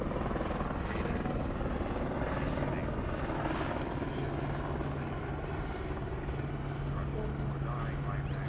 Battery Park, New York, NY, USA - Battery Park, Lower Manhattan
Battery Park, Lower Manhattan: sound of water, helicopters passing by and announcements from the tour boats.
Zoom H6